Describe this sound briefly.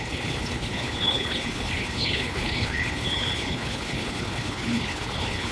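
Several East African savanna birds calling.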